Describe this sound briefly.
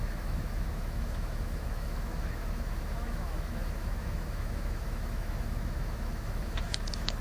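Heavy machinery's engine running steadily, a low even drone.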